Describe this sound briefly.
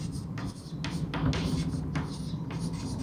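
Chalk writing on a blackboard: a run of short scratches and taps as a word is written out, over a low steady hum.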